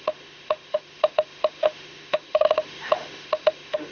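Radiation counter's audio clicker giving irregular counts, about five clicks a second and sometimes bunched together, as its probe measures gamma radiation with the high-grade uranium ore rock held behind the presenter's body.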